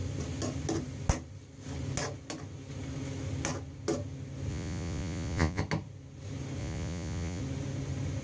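Metal ladle knocking and scraping against a wok while cuttlefish pieces are stirred: irregular sharp clanks, with a quick cluster about five and a half seconds in, over a steady low hum.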